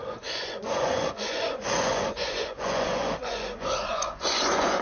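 A person blowing on hot ramen noodles held up on chopsticks in a run of short breaths, about two a second, then slurping the noodles in loudly about four and a half seconds in.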